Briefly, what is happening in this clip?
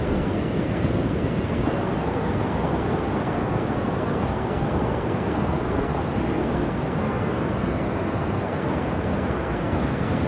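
Steady rushing wind, buffeting the microphone and moving through the surrounding brush.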